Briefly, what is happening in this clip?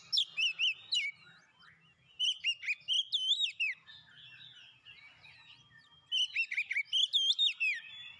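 Oriental magpie-robin (kacer) singing loud phrases of rapid, varied whistled notes.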